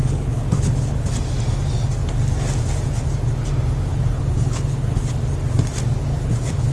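Sponge dabbing wet setting-type joint compound onto a drywall ceiling for a knockdown texture: soft, irregular pats a few times a second over a steady low hum.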